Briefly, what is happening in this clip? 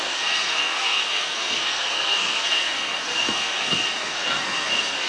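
Ground power cart running steadily beside a parked airliner: a constant high whine over a broad roar.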